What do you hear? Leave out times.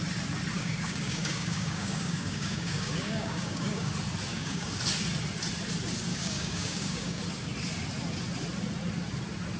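Steady low outdoor hum with faint, indistinct voices in the background.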